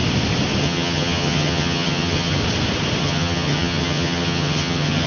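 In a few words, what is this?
rain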